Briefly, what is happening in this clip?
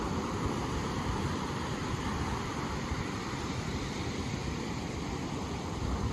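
Ocean surf.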